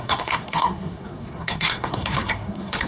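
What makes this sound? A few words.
pot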